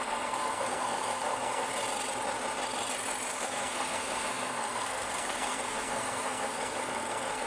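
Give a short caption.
Wood lathe running while a hand-held turning tool cuts into a spinning wooden vase blank: a steady scraping hiss of shavings over the machine's running noise.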